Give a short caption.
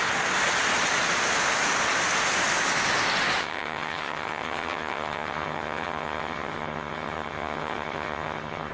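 Heavy rain falling on the plants and netting of a small garden aviary, a steady rushing hiss.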